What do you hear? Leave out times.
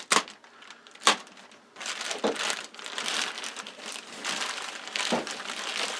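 Clear plastic bag crinkling and rustling as it is pulled off a cardboard box.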